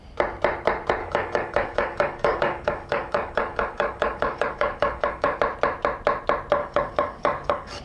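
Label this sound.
knife chopping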